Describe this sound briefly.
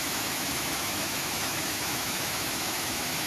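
Waterfall spilling over rocks into a stony stream: a steady rush of falling water.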